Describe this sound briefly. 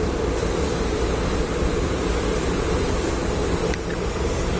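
Car wash air dryer blowers running, a loud, steady rush of air.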